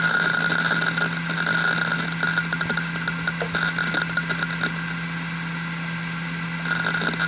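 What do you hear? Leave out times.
Maxtor Atlas 10K V 300GB hard drive running at 10,000 rpm, with a steady hum.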